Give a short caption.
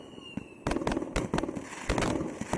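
A 100-shot consumer fireworks cake with 1.2-inch tubes firing shot after shot: a rapid, continuous string of launches and bursting bangs, with a few short falling whistles now and then.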